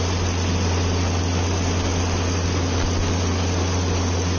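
Fishing-boat diesel engine running hard at speed: a steady, heavy low drone over the rush of water and wind.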